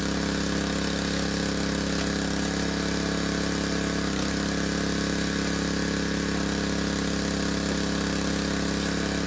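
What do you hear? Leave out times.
Small gasoline engine of a hydraulic log splitter running steadily, its note dipping briefly a few times.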